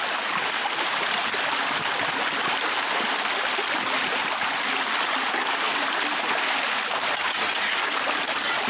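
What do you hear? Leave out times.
Shallow creek water rushing through a sluice box as a steady hiss.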